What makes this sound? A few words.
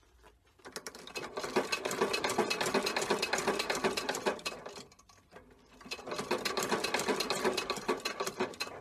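sewing machine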